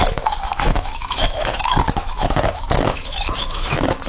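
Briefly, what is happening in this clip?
Thin ice being bitten and chewed close to a clip-on microphone: dense, continuous crunching and cracking.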